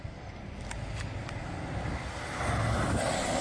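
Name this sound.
truck engine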